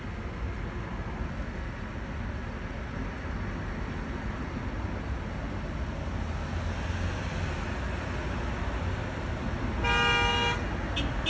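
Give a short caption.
City street traffic.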